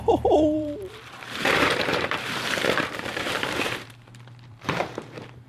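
Ice cubes poured from a plastic bag into a plastic basin: the bag crinkles and the ice clatters in for about two and a half seconds, with a short rustle near the end. A man's groan trails off in the first second.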